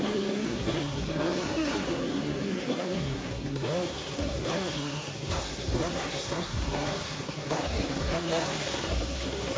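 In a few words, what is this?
motorcycle engine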